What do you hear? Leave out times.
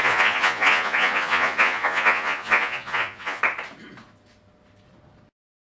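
Audience applauding.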